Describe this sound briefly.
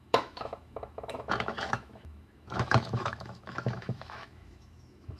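Hard plastic toy food pieces clattering and knocking against each other in a plastic bowl as hands rummage through them.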